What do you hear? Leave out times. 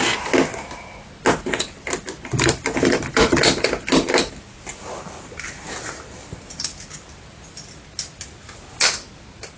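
Screwdriver working the screws of a plastic terminal block, with small parts being handled.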